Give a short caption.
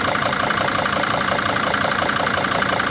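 Mercedes Sprinter T1N five-cylinder common-rail diesel idling steadily with a regular diesel clatter. It is running on Liqui Moly Diesel Purge drawn from a can during a fuel-system flush.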